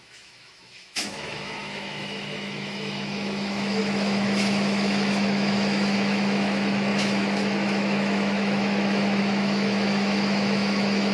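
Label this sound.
refrigeration unit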